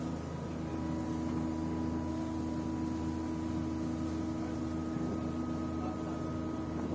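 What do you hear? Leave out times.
Fishing charter boat's engine running steadily: an even, unbroken hum made of several steady tones.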